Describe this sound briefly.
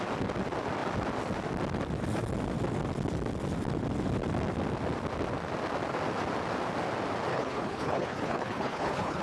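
Steady rush of wind over the microphone with rolling road noise while moving at speed down a highway.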